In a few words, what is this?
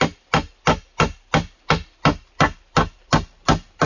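handsaw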